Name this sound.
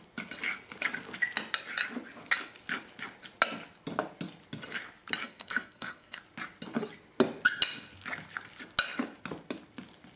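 spoon stirring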